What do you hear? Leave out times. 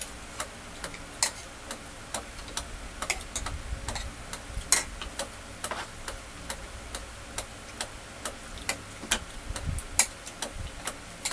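Spoon and fork clinking and scraping against plates while eating.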